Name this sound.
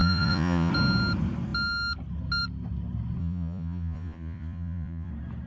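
SUV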